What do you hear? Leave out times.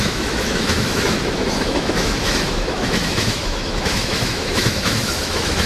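CSX mixed freight train of tank cars, open-top hoppers and boxcars rolling past at close range: a steady rumble of steel wheels on rail, with continual rapid clicking as the cars go by.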